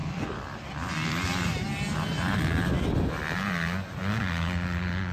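Dirt bike engine revving, its pitch rising and falling as the rider works the throttle. It is loudest near the middle and briefly drops about three and a half seconds in.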